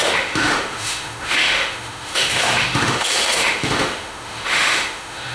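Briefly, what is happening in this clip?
Irregular clunks, knocks and scrapes of a removed car wheel and tools being handled and set down on a concrete garage floor, in a run of separate hits.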